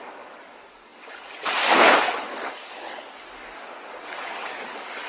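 Small waves washing onto a sandy beach, with one wave surging louder about one and a half seconds in.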